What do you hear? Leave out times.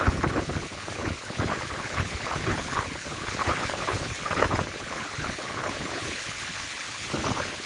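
Storm wind gusting through a large leafy tree, its leaves and branches thrashing, with wind buffeting the microphone.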